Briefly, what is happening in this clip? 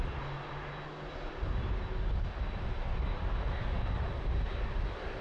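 ANA Boeing 777's twin jet engines roaring as the airliner decelerates on the runway after landing.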